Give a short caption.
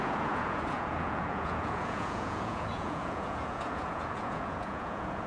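Steady road traffic on a multi-lane city road: an even noise of tyres and engines, with no single vehicle standing out.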